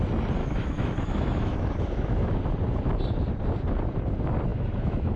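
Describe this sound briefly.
Steady wind noise rushing over the camera microphone of a Honda ADV 160 scooter riding at about 50 km/h, with the scooter's running and road noise beneath.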